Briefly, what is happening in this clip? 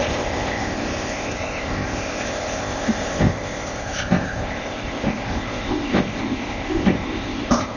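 Scattered clinks of metal parts over a noisy workshop background.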